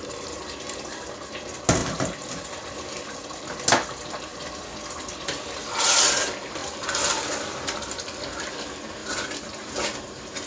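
A wooden spoon stirs a simmering tomato and pepper sauce in a stainless steel pot, with wet, liquid stirring sounds. The glass lid comes off at the start, and there are sharp knocks about one and a half and three and a half seconds in and again near the end.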